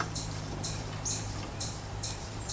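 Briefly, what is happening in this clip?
Small bird calling over and over.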